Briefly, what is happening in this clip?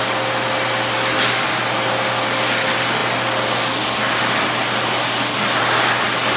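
Canister vacuum cleaner running steadily, with a constant hum and high whine, as its brush nozzle is drawn through a cat's fur.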